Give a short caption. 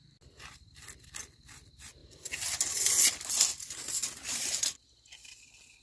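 Steady insect chirring in the background.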